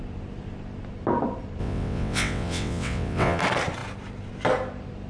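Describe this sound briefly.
Objects being set down on a wooden desk: a string of about seven knocks and clacks as a hardboard clipboard with a metal clip and a small ceramic dish are laid out.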